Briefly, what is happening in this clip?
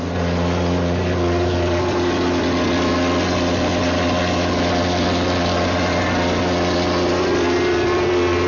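SUPERFOGGER TH-160 thermal fogger's pulse-jet engine running with a loud, steady low drone while it sprays fog.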